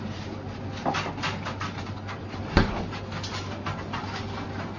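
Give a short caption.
Light clicks of chopsticks and tableware over a steady low hum.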